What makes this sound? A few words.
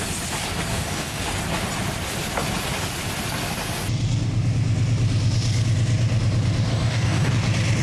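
freight train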